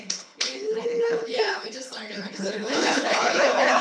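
A few hand claps in the first second, then several people talking and calling out over one another.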